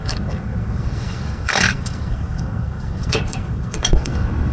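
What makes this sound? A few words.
impact wrench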